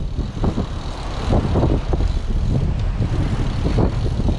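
Strong wind buffeting the microphone: a loud, gusting rumble.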